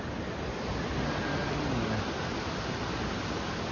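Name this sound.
waterfall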